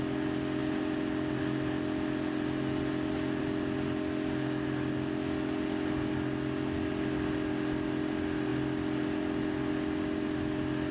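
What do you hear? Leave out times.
Motorboat engine running at a steady towing speed, a constant drone with a hiss of water and wind.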